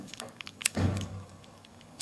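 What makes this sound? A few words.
plastic wrap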